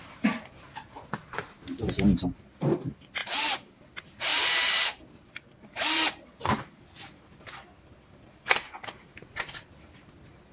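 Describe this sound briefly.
Electric screwdriver driving screws in a few short bursts.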